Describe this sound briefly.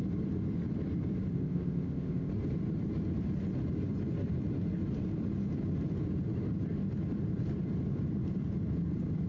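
Boeing 767-300's twin General Electric CF6 turbofan engines at takeoff thrust, heard from inside the cabin: a steady loud roar and rumble as the jet rolls down the runway and lifts off.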